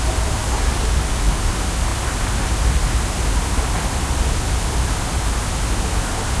Train Passing By Medium Speed L to R Night Amb
Multiple takes of a train passing by.